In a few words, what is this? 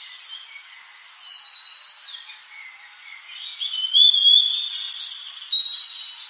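birds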